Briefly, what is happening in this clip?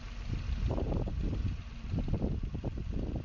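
Compact farm tractor engine running as it pulls a dibbler roller across a tilled field.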